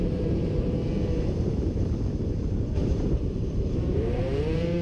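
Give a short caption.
Onboard sound of a 50cc racing scooter's two-stroke engine held at high revs, with wind rushing past the microphone.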